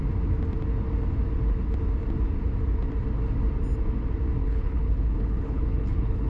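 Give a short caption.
Airbus A220-300 cabin noise from a window seat near the front: the Pratt & Whitney PW1500G geared turbofans running, a steady loud low rumble with a steady hum over it.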